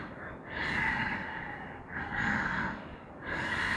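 A man breathing audibly while holding a strenuous back-bending yoga pose (floor bow): three long, hissing breaths, each about a second, with short pauses between.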